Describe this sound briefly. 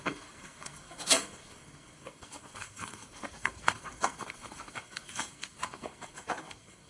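Kitchen knife cutting through a pan-fried fu yung hai egg omelette on a cutting board.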